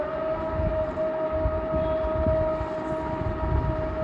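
A long, steady siren-like tone with overtones, rising a little in pitch at first and then held at one pitch, over a low rumble.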